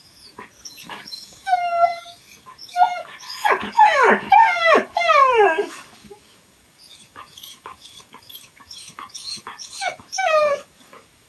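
Siberian husky whining and whimpering: thin high whines at first, then a run of louder falling cries about three and a half to five and a half seconds in, and one more falling cry near the end.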